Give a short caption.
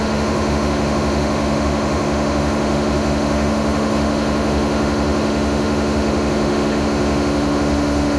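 Electric pressure-washer pump running steadily, a hum with several steady tones under the hiss of its water jet spraying an air-conditioner coil.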